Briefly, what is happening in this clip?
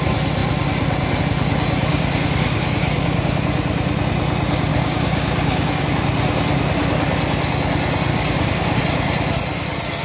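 Homemade vertical bandsaw mill running steadily while a log is fed through its blade.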